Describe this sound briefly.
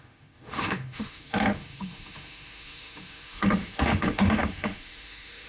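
Scattered short knocks and clatters, some single and some in quick clusters of several, from a tortilla being cooked and handled on a tawa griddle.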